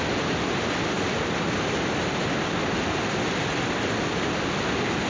Auf dem Damm des Wasserkraftwerks des Ruhrverbandes. Das Rauschen des Wassers aus den Turbinen.
On the dam of the water power station. The sound of the water coming out of the turbines.
Projekt - Stadtklang//: Hörorte - topographic field recordings and social ambiences